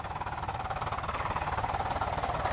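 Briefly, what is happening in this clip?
15-inch-gauge miniature steam locomotive approaching at speed.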